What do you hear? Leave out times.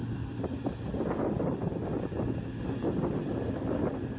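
A 2011 Gleaner R55 combine runs steadily while harvesting wheat, its engine giving a low, even hum.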